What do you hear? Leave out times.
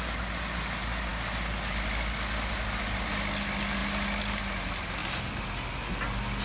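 Diesel engines of a small crawler bulldozer and a dump truck running steadily under load, with a few sharp knocks as the dozer works loose soil and rock.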